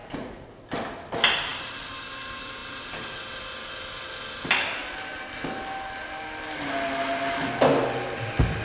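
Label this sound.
filling machine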